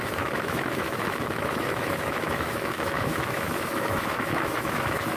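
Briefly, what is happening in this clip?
A 75-horsepower speedboat's outboard motor running steadily at cruising speed, with water rushing past the hull and wind on the microphone.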